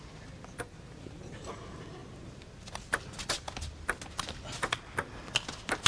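Table tennis rally: the celluloid ball clicking sharply off paddles and table, about three hits a second, starting about two and a half seconds in after a quiet lead-up.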